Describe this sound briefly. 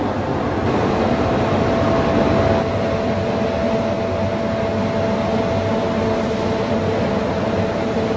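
Webster & Bennett Titan CNC vertical borer running under power.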